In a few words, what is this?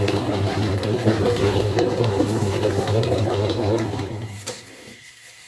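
meat grinder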